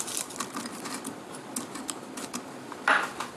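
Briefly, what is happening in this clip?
Oreo biscuits being dropped by hand into a glass food-processor bowl: a run of faint clicks and taps.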